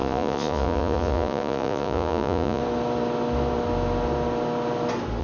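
Toshiba ML2-EC10SA microwave oven running in microwave mode: a steady hum with several pitched tones, which stops about five seconds in.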